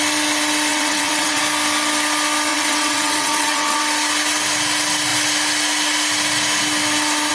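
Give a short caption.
CNC wood lathe turning a wooden leg: its 3.5 kW air-cooled spindle runs with a steady whine over a constant hiss of the cutter working through the spinning wood.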